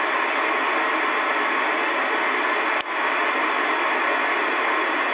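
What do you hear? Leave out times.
2 m FM amateur radio receiver on the ISS APRS frequency, 145.825 MHz, with the squelch open: a steady loud hiss with no packet coming through.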